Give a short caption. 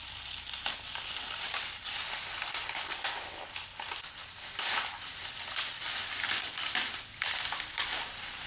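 Thin plastic carrier bag and the snack packets inside it crinkling and rustling on and off as a small child's hands rummage through it.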